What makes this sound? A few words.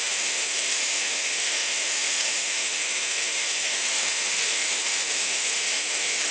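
vibrating toy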